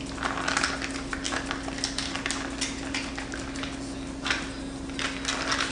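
Soft crinkling of a cream cheese brick's foil wrapper and a knife cutting through the block, in short scattered bursts, over a steady low hum.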